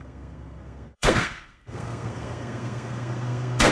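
Two loud gunshots about two and a half seconds apart: the first about a second in, with a short fading tail, and a sharper one near the end, over a steady low hum.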